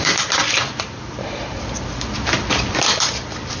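Light handling noises: a cluster of short taps and rustles in the first second, then a quiet stretch, then another few taps and rustles about three seconds in, as small craft items and their plastic packaging are picked up from the table.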